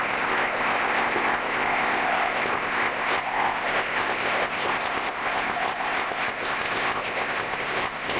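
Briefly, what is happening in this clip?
Large audience applauding steadily, a dense, even mass of many hands clapping.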